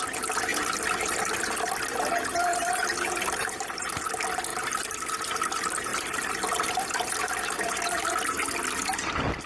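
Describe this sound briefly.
Aquarium water pouring from a filter or pump return into the tank, a steady splashing trickle.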